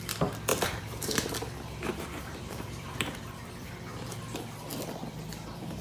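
Cardboard laptop box being handled and its flaps opened: scattered short taps, scrapes and rustles of cardboard and packing tape.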